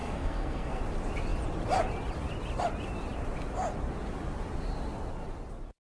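Low steady background noise with an animal's three faint short calls, about a second apart, near two, three and four seconds in. The sound cuts off just before the end.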